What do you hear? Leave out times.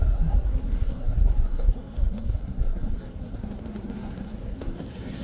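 Vintage Vespa Super 150 scooter's two-stroke single-cylinder engine running as it rides through slow traffic, under a heavy low rumble.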